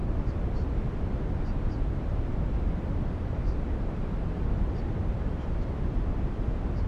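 A steady, low rumbling noise bed of unchanging level, with faint short high chirps every second or so.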